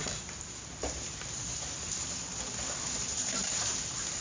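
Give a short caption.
Scattered knocks and clicks of an acoustic guitar and gear being handled.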